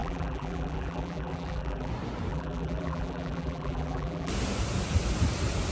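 Steady low rumbling background noise with no distinct events. It changes character abruptly about four and a half seconds in.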